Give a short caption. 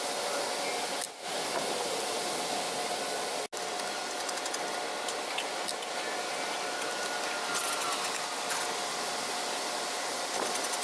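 A steady motor-like whir with a faint hum, like a fan or small machine running.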